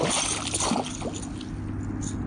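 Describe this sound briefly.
A small northern pike, hooked by one hook, thrashing at the water's surface beside the boat. It makes four short bursts of splashing.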